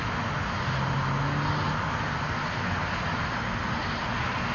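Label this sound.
background noise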